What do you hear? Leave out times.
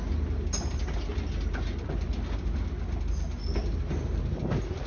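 Passenger train rolling along the track: a steady rumble from the coach, with scattered clicks and knocks from the wheels on the rails.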